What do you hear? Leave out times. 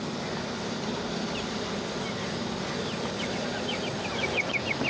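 Steady mechanical rumble and noise in a poultry shop.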